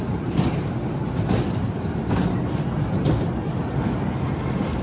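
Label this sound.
kiddie train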